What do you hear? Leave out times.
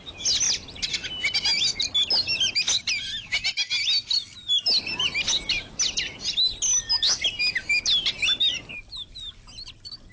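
Female Oriental magpie-robin (kacer) calling: a dense run of scratchy chattering notes.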